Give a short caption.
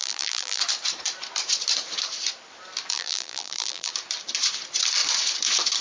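A Staffordshire bull terrier and a Jack Russell terrier play fighting: a rapid, uneven run of claws clicking and scrabbling on a hard floor, with scuffling bodies.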